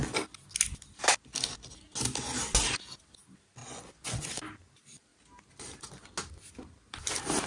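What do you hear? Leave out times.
A cardboard shipping box being handled and opened: irregular scraping, tearing and rustling of cardboard and packing tape.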